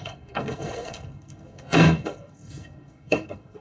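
Pattern paper and drafting tools being handled on a hard floor: a short paper rustle, then one sharp knock about two seconds in, and a couple of small clicks later.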